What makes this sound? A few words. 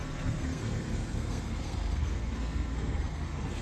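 firework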